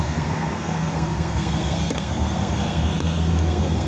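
Steady low hum of street traffic and engines, with two sharp clicks partway through.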